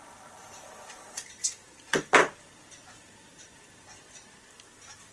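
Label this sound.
butane torch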